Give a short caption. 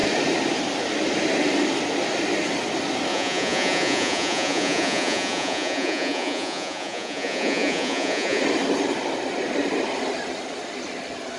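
A passenger train passing at speed.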